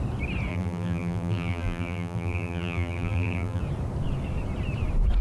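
Birds chirping and chattering in quick, short calls, over wind rumbling on the microphone that grows stronger near the end.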